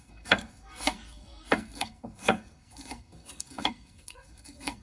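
A knife chopping on a wooden cutting board: a run of sharp, irregular strokes, roughly one to two a second.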